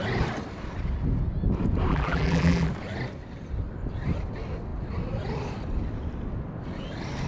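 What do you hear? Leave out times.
Traxxas X-Maxx 8S RC monster truck's brushless electric motor and drivetrain whining as it is driven on sand on paddle tires.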